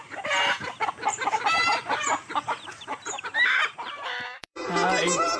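Chickens clucking and a rooster crowing, many short calls overlapping. About four and a half seconds in they cut off abruptly and a different sound follows, made of held pitched tones that step in pitch.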